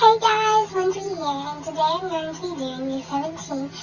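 A young girl singing a short phrase, her voice gliding up and down in drawn-out syllables, over a faint steady low hum.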